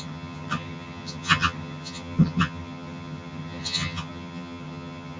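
Scattered computer keyboard and mouse clicks, single or in quick pairs with pauses between, and two soft low thumps about halfway through.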